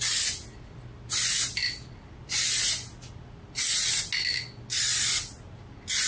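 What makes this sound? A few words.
spray can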